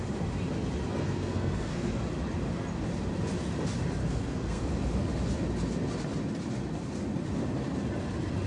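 Freight cars of a CSX mixed freight train rolling past close by: a loud, steady noise of steel wheels on rail, with a run of sharp clacks around the middle as wheels cross rail joints.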